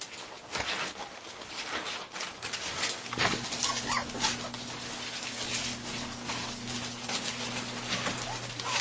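Young German Shepherd puppies nursing, with a few short, high puppy whimpers over a run of soft clicks and rustling. A steady low hum comes in about three seconds in.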